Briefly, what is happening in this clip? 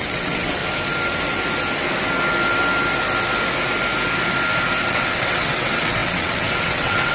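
Sawdust briquette production-line machinery running steadily: drum dryer, blower fans and electric motors making a constant rushing hum with a faint steady whine above it.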